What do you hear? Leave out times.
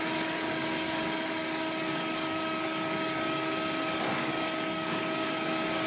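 Hydraulic power unit of a press running under load.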